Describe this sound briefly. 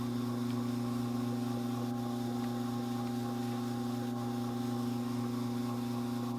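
Strauch Mad Batt'r electric drum carder running steadily with an even motor hum while carding dog hair.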